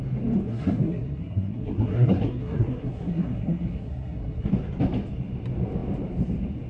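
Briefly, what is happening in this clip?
Passenger train running along the track, heard from inside the carriage.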